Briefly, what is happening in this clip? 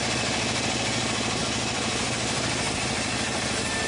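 Homemade bandsaw mill running steadily, a constant machine drone with the band blade ripping teak into boards; the sound swells and eases a little as pieces are fed through the cut.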